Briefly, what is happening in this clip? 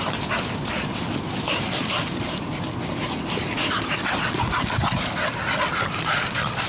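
Dogs playing.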